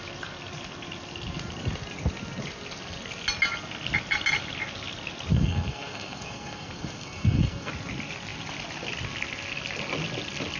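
Chicken pieces coated in shredded asmaliyeh (kataifi-style) pastry frying in oil in a pan on medium heat, with a steady sizzle. Metal tongs clink against the pan about three and a half seconds in, the loudest sounds, and two dull thumps follow near five and a half and seven and a half seconds in.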